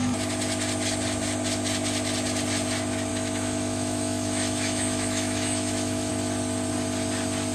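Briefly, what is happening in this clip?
Hot-air gun of an SMD rework station blowing steadily, its fan whirring with a steady hum under it, heating a phone's charging sub-board to melt the solder for replacing the charging socket.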